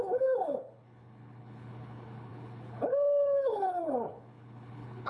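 A man hooting like an owl by mouth through cupped hands, the owl locator call turkey hunters use to make gobblers answer. First a quick run of short hoots, then a long hoot that falls away in pitch, and another call begins near the end.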